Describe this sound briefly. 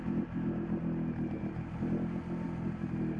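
Quad bike (ATV) engine running under load as it drives through deep floodwater, with water splashing and churning.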